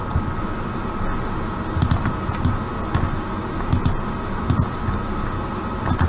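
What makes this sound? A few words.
computer mouse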